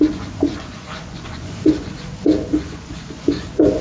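Felt-tip marker writing on a whiteboard: about seven short, unevenly spaced strokes as letters are drawn.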